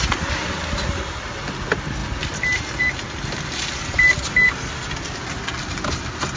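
Two pairs of short, high beeps from a 2017 Toyota Sienna minivan's warning beeper, the second pair about a second and a half after the first, over a low steady rumble.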